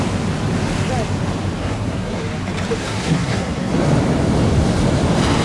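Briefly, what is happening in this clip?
Strong wind on the microphone over choppy water breaking and washing, rising and falling in gusts.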